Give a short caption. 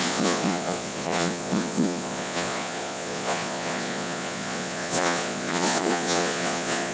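Busy factory assembly floor.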